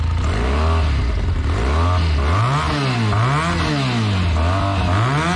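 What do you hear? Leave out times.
Benelli TNT 300's 300 cc parallel-twin four-stroke engine started from cold: a click and a faint steady hum as the ignition comes on.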